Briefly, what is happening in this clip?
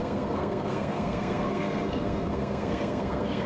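Steady buzzing hum from the small iron-core step-up transformer of a 12 V to 220 V inverter board, running under load while it lights a bulb.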